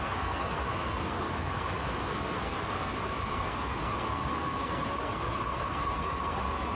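Steady rush of flowing creek water, with a constant high hum running through it.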